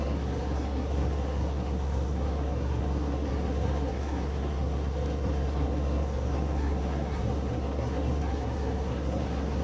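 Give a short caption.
Compact tractor engine running steadily, driving a front-mounted snowblower whose auger is spinning.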